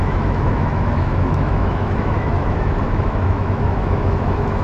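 Steady low background rumble with a faint hum, even throughout with no distinct events.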